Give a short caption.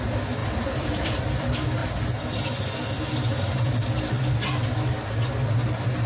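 Garlic and spices sizzling in a pressure cooker pot on a stove, over a steady low hum.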